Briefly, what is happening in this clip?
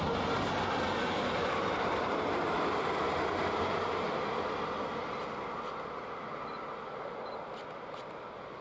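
Yellow DB track-measurement train, pushed by a Class 111 electric locomotive, passing by.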